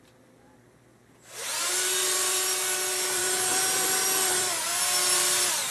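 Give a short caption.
Cordless drill spinning a brush through the heat exchanger tubes of an outdoor wood boiler, one tube at a time.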